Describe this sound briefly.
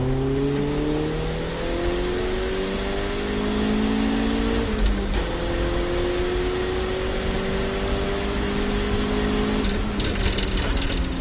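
Peugeot 206 S16's 16-valve four-cylinder engine heard from inside the cabin under hard acceleration, with road rumble underneath.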